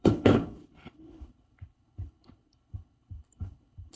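Silicone spatula knocking twice against a glass mixing bowl as the applesauce is shaken off it. This is followed by a run of light taps and scrapes against the glass as the spatula stirs applesauce into flour.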